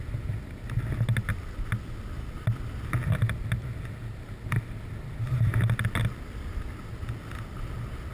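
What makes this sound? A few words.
skis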